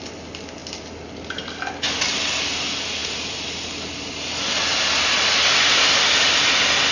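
Boiling water ladled into a very hot pan of toasted arborio rice, hissing and sizzling hard with steam. The hiss starts suddenly about two seconds in and grows louder toward the end, a screaming sizzle.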